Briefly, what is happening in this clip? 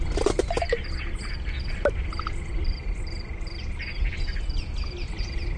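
Wildlife ambience.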